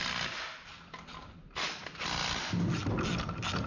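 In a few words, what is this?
impact driver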